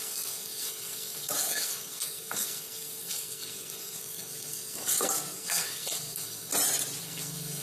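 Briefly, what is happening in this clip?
Steel spoon stirring cluster beans and potatoes in a kadai, with irregular clinks and scrapes against the pan over a steady low sizzle of the vegetables cooking in oil and masala.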